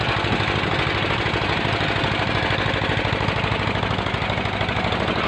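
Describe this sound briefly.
Small wooden boat's engine running steadily under way, a fast, even knocking beat.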